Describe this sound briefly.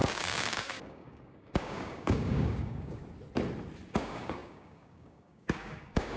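Firecrackers going off.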